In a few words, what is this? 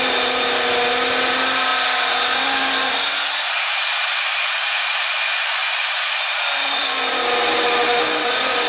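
table saw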